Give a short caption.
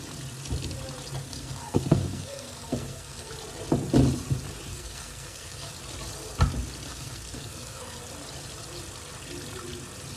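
Kitchen mixer tap running steadily into a stainless steel sink, the stream splashing over hands rinsing a piece of fruit.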